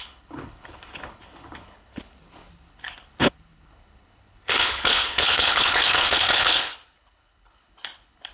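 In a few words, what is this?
airsoft rifle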